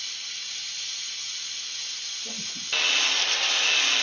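Brazing torch flame hissing steadily on the steel joint during silver brazing; about three seconds in, an angle grinder takes over, grinding the brazed joint clean, a little louder and fuller.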